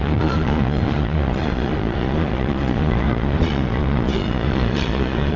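Canadian Pacific GE AC4400CW diesel-electric locomotive, with its 16-cylinder GE engine, running steadily as it hauls a train through the yard, together with the wheels rolling over the rails. A few brief high squeaks come through the rumble.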